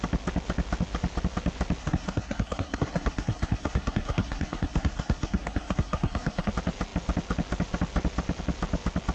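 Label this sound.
clicking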